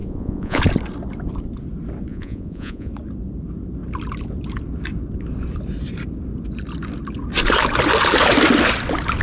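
Blacktip shark splashing at the surface beside a kayak as it is lifted on the fishing line: a loud burst of splashing for about a second and a half near the end, over water lapping against the hull. A sharp knock comes about a second in.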